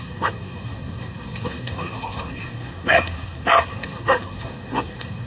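A dog barking, six short barks in an uneven series, the loudest two about three seconds in.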